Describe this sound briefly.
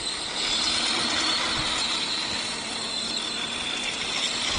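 Electric motor and gear drivetrain of an Axial radio-controlled truck whining, its pitch rising and falling as the throttle is worked, with several short breaks where it stops.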